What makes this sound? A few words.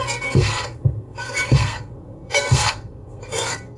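utensil scraping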